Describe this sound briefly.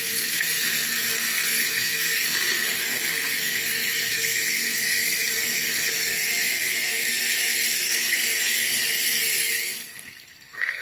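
Water running steadily from an electric instant-heating faucet into a washbasin, with a faint steady tone under the hiss.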